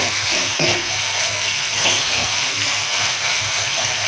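Chopped onion and green capsicum sizzling in hot oil in a steel wok, with a steady hiss. A steel spatula scrapes and knocks against the pan a few times as the vegetables are stirred.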